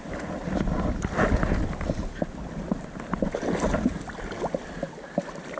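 Wind buffeting the microphone over the rush of river water, with scattered small clicks and taps. The low wind rumble drops away about four and a half seconds in.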